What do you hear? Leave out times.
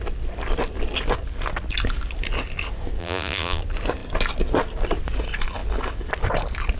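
Close-miked mouth sounds of a person chewing a mouthful of Bicol Express pork belly: steady wet chewing and lip-smacking with many small clicks.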